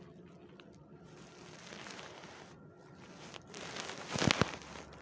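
Rustling and crinkling noise that builds gradually, with a loud burst of rustling about four seconds in.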